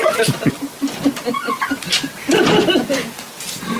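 A displaying tom turkey calling as it goes after people, with quiet laughter.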